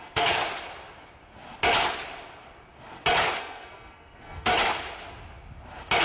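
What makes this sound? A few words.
pile driver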